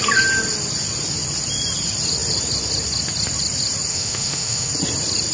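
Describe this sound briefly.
A steady, high-pitched insect chorus with a fine pulsing buzz.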